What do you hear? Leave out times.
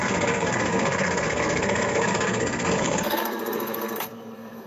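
Scroll saw running, its blade cutting a paper pattern out of thin plywood with a fast, even buzz.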